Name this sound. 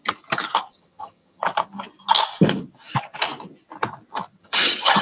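clicks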